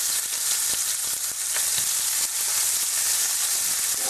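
Raw ground-beef patties frying in hot oil in a pan: a steady high sizzle with scattered small crackles.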